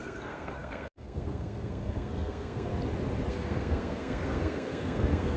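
Steady low rumbling ambience of an underground MRT station and its escalator, with a brief dropout about a second in, then growing gradually louder.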